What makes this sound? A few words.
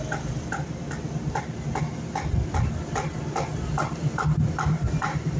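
ticking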